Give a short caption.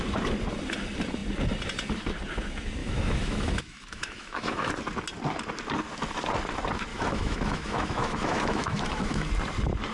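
Mountain bike descending a rough dirt and rock trail: steady rumble of knobby tyres on dirt, with frequent knocks and clatter as the bike rattles over roots and rocks.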